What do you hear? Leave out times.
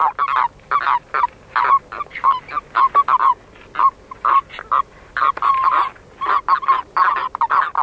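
Common toads (Bufo bufo) giving release calls, the short protesting chirps a male makes when clasped by another male.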